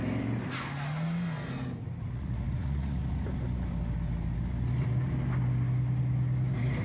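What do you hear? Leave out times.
Lifted off-road SUV's engine revving up and down again and again as it climbs a steep rock ledge, its tyres spinning, with several sharp knocks along the way.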